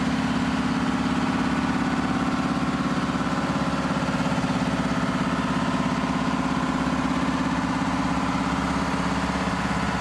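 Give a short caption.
Fire engine's engine running at a steady speed, driving its water pump under load to feed a ground-monitor nozzle spraying a stream of water.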